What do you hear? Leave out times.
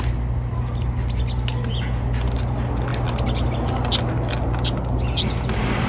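A flock of pine siskins calling, with many short, high chirps and twitters scattered throughout over a steady low hum.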